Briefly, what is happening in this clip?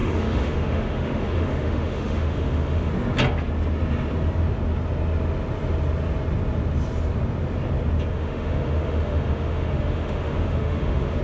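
Volvo EC210BLC excavator's diesel engine running steadily under working load, with a deep continuous hum.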